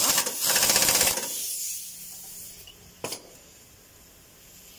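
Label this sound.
air ratchet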